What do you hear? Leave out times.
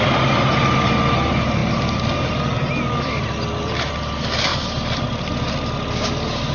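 Rear-loading garbage truck with its engine running steadily and a steady high whine over it.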